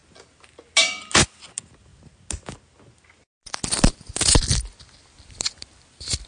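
Handling noise from wired earphones being untangled and put in: scattered clicks, knocks and rustling. The loudest knocks come in a cluster about three and a half to four and a half seconds in.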